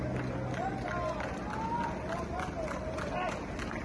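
Several people's voices calling and shouting outdoors, over a steady low hum that stops about one and a half seconds in.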